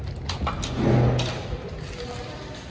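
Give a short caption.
Walking with a handheld phone.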